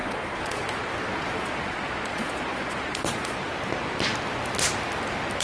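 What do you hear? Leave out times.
Wood campfire in a stone fire ring crackling.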